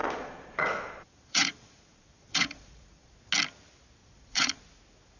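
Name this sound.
clock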